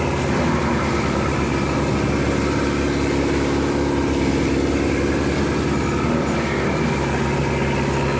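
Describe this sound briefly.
Diesel engine of a Lamtrac LTR6125 tracked forestry mulcher carrier running steadily, an even, unchanging drone.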